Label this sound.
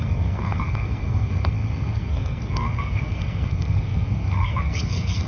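frog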